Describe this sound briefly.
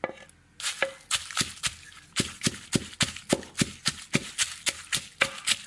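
Wooden pestle pounding roasted dried chillies and rock salt in an earthenware mortar.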